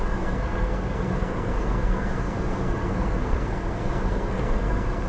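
Steady low background noise with a faint constant hum and no distinct events.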